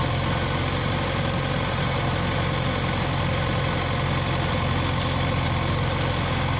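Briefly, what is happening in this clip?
JCB 3DX backhoe loader's diesel engine running steadily while the backhoe works.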